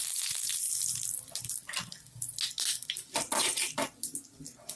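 Fresh curry leaves dropped into hot oil with mustard seeds in a steel kadai: a loud burst of sizzling about the first second, then scattered sharp pops and crackles as the tempering splutters.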